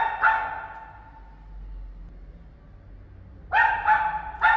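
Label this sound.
dog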